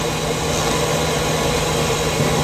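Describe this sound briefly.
A small electric machine running steadily: a continuous low mechanical hum with a faint hiss, with no distinct knocks or clicks.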